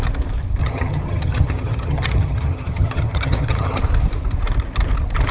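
Mountain bike running down a dirt trail: wind buffeting the camera microphone as a steady low rumble, over the tyres on the dirt and frequent clattering knocks from the bike.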